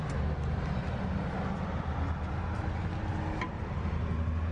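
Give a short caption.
Road traffic noise.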